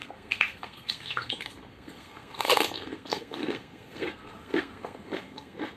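Close-up crunching and chewing of pani puri: crisp, hollow fried puri shells filled with spiced water being bitten and chewed, a string of small crackles with the loudest crunch about two and a half seconds in.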